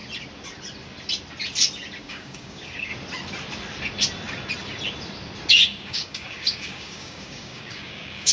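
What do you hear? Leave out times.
Pet budgerigars chirping and twittering.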